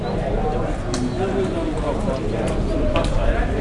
(binaural) standing near a bar where Monte toboggan sled drivers hang out while waiting for customers or taking a break. a bit later into the recording moving towards the place where the ride starts. a few tourist decide to take a ride.